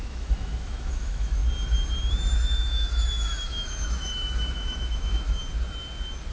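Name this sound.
RC jet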